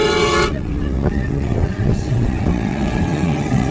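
A vehicle horn sounding a single steady note, cutting off less than a second in, over the steady low noise of a running engine that carries on after it.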